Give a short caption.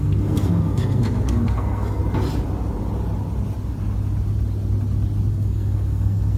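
Steady low machine hum.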